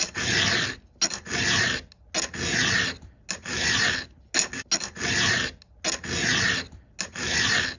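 Round chainsaw file rasping across a chain's cutter tooth in steady hand strokes, about one a second, with a short click between strokes as the file is set back. The file is biting clean metal as the ragged tooth cleans up.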